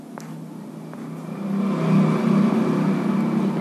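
Low rumble of a motor vehicle, growing louder from about one and a half seconds in and staying up.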